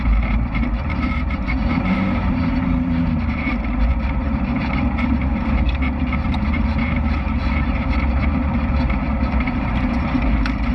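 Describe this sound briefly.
Off-road vehicle's engine running steadily as it drives a dirt trail, one continuous drone with small rises and falls in pitch.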